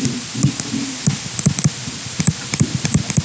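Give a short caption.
A stylus tapping and knocking against a writing surface while a word is written and underlined, about a dozen irregular taps with dull low thuds.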